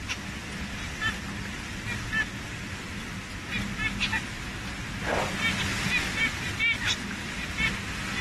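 Caged zebra finches giving short beeping calls, scattered at first and coming thick and fast from about five seconds in.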